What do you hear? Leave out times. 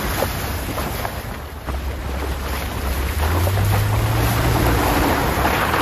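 Mitsubishi Pajero driving through shallow water and loose river stones: tyres crunching over gravel and splashing, with wind buffeting the microphone held outside the window.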